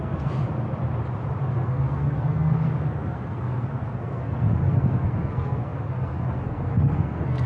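Steady low hum of an idling vehicle engine under even outdoor background noise.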